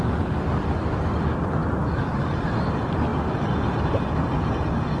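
Steady outdoor background noise: an even low hiss and rumble with no distinct events.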